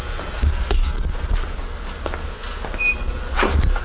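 Loud low rumble of a handheld camera being moved about, with a sharp click about a second in and a few light knocks.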